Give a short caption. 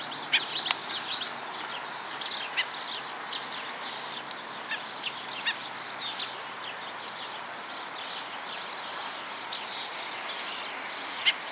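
Waterbirds calling.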